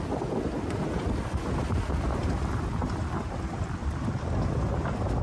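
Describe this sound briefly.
Wind buffeting the microphone in a loud, irregular low rumble while riding in an open buggy along a wooden boardwalk.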